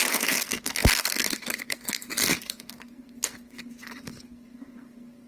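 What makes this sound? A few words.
booster pack wrapper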